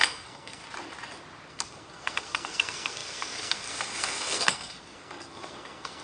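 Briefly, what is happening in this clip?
A long-handled paintbrush scrubbing paint onto a large shaped canvas: a dense, scratchy crackle of bristles dragging over the surface, with a few sharp knocks where the brush strikes the canvas.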